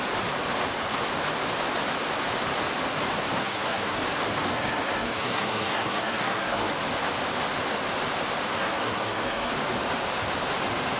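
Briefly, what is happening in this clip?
Water pouring and splashing from the buckets of a turning waterwheel with an iron rim and spokes and wooden buckets: a steady, even rush of falling water with no rhythm or knocks.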